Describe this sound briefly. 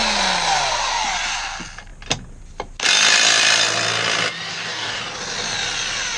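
Handheld electric impact wrench run on a bolt of the rear shock absorber mount to loosen it. It runs in three stretches.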